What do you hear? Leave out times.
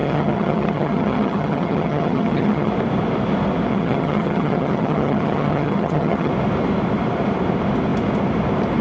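E5 series Shinkansen running at high speed through a tunnel, heard from inside the passenger cabin: a loud, steady running noise with no rhythm or breaks.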